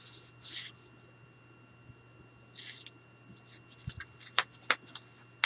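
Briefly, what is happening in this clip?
Hands rubbing and pressing a sheet of heavy black cardstock while folding it along its scored lines: a few brief papery rubs.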